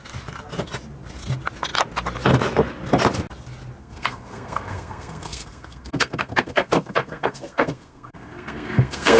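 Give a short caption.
Old metal calibration weights and their wooden case being handled on a wooden tabletop.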